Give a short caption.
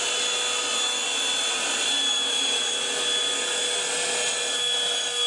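Small handheld vacuum cleaner running with a steady high whine over the rush of its airflow.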